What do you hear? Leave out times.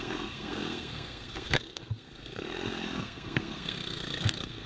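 Dirt bike engine revving up and down as the throttle is worked through the gears on a rough trail, with knocks and clatter from the bike over bumps.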